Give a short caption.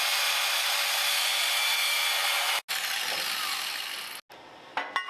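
Angle grinder grinding on a steel truck frame rail, a loud steady hiss with a high whine, heard in several short edited stretches.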